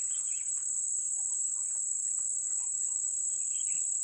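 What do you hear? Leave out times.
Steady high-pitched chorus of insects.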